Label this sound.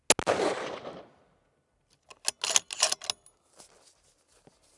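rifle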